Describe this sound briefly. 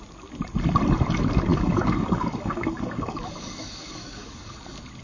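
Scuba diver breathing through a regulator underwater: a short hiss on each inhale.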